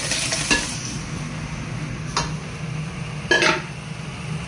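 Steel ladle stirring an aluminium cooking pot of ragda, clinking against the pot three times, loudest about three and a half seconds in, over a steady low hum.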